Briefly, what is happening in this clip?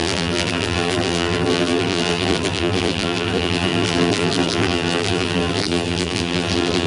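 Propane flame weeder torch hissing steadily over burning dry grass, with fine crackling from the grass fire.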